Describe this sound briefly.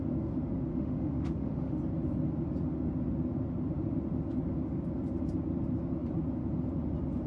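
Steady low rumble inside an airliner's cabin in flight: jet engine and airflow noise, unchanging throughout, with a few faint clicks.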